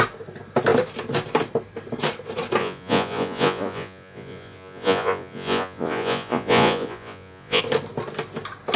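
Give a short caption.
Plastic hand-operated vegetable dicer in use as vegetables are pushed through its blade grid.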